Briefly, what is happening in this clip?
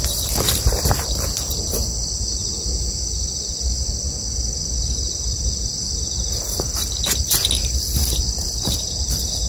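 Steady high-pitched insect chorus, crickets shrilling without a break.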